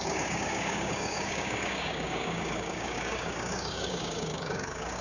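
An engine running steadily at idle, like a tractor, with a steady low hum and a slow sweeping hiss above it.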